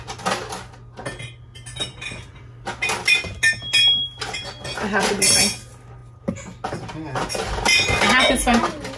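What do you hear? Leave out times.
Kitchen clatter: metal utensils clinking and scraping against pots and dishes, with a container knocked down on a granite countertop, in a run of short, irregular clinks and knocks.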